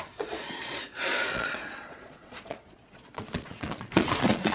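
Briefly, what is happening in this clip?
Corrugated cardboard rustling and scraping, with a few light knocks, as packing cardboard is lifted and slid out of a large shipping box.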